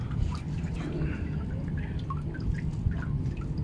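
Water dripping and splashing in quick, irregular small patters from a fish trap holding a catch of linh fish, over a low steady rumble.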